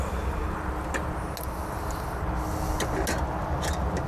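Sicilian honeybee colony humming in an open wooden leaf hive, over a low steady rumble, with several light clicks and knocks. The hum is the restless roar that the beekeeper reads as a sign that the colony is queenless.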